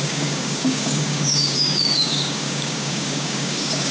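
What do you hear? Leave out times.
Birds calling: a short run of notes stepping down in pitch, heard several times, with a few sharp clicks in between.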